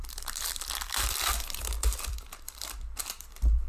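Foil wrapper of a hockey card pack being torn open and crinkled by hand, a string of irregular rustles that are loudest about halfway through, with a dull thump near the end.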